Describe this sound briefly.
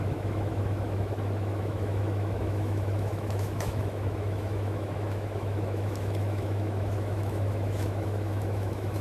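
Plastic courier pouch crinkling and rustling as it is cut open and the packed bag is pulled out, with scattered sharp crackles. Under it runs a steady low hum with air noise.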